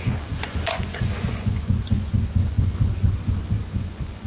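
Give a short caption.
A cat purring right against the microphone as it is petted.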